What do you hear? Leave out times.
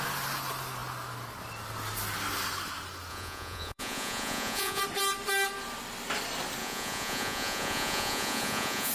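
Mercedes-Benz Axor truck's engine running as the truck slows.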